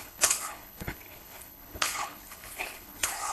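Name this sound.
spatula stirring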